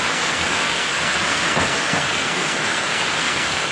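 Steady heavy rain drumming on a metal carport roof, an even hiss. Two faint knocks about two seconds in.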